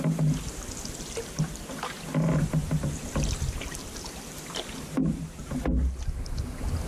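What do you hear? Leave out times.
Canoe being paddled.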